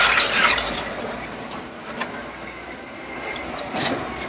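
Jeep driving slowly in first gear over a rocky dirt trail, heard from inside the cab: a low engine hum under a steady rumble of tyres and body noise, with a few light clicks and rattles.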